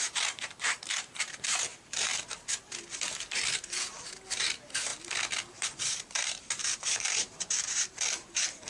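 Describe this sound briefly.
Scissors snipping through a folded sheet of paper along the crease.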